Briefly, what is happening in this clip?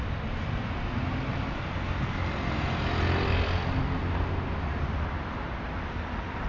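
Road traffic on a city street: a steady rumble of car engines and tyres.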